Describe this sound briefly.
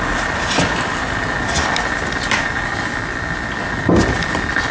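A few scattered knocks and light bumps over a faint steady hiss.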